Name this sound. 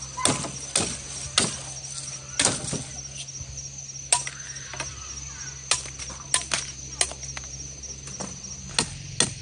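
chopping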